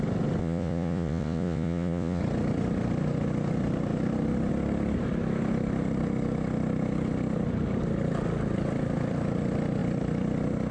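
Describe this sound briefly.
Racing go-kart engine heard from onboard the kart, its pitch rising and falling with speed through the corners.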